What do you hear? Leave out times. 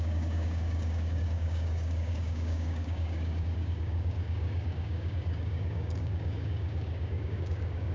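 A freight train crossing a steel girder bridge overhead.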